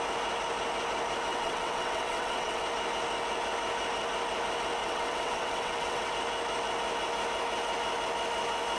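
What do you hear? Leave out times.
EMD diesel-electric locomotive running at a standstill: a steady engine drone under a constant mechanical whine.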